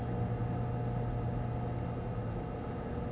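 Steady low machine hum with a faint even hiss, and a couple of tiny ticks.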